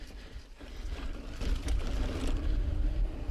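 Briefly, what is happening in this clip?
Niner EMD 9 hardtail mountain bike ridden over dirt singletrack: tyres rolling on the trail and the bike rattling and clicking over bumps, under a low rumble of wind on the camera microphone.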